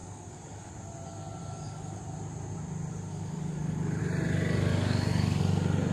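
An engine running, growing louder about three and a half seconds in, over a steady high hiss.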